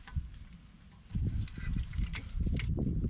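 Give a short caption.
Scattered clicks, knocks and low thuds of hand work with a brake caliper piston compression tool as it is fitted to the caliper and wound in by hand, with a few brief squeaks.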